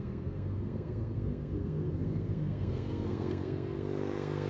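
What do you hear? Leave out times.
Steady low rumble of a running motor vehicle.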